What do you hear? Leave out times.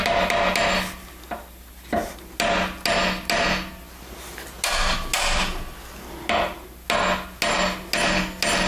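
Hammer blows on a hand-held cold chisel cutting a bronze vise soft jaw, each strike ringing.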